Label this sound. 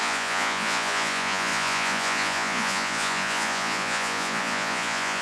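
applause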